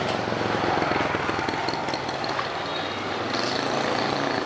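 An engine running steadily, with a fast even low pulse.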